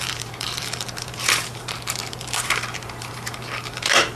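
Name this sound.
plastic packaging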